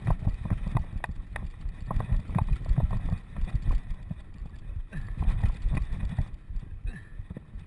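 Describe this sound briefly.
Bicycle rattling and knocking as it is ridden over rough ground, over a low rumble.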